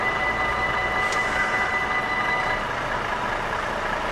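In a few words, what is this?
crossing bell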